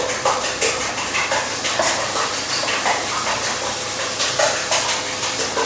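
Kitchen utensils at work: a fork beating eggs in a bowl and a wooden spatula stirring bacon in a frying pan, giving irregular light clicks and scrapes, with one sharper knock about two seconds in.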